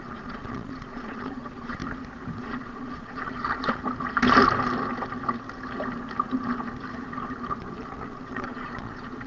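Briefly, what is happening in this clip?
Water rushing and splashing along an ocean ski's hull as it is paddled through choppy sea, with a splash from a paddle blade on each stroke and wind on the microphone.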